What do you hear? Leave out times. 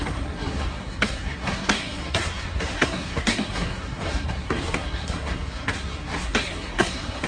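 Freight train of covered hopper cars rolling past close by: a steady low rumble of steel wheels on rail with constant clicking and clacking from the wheels and trucks.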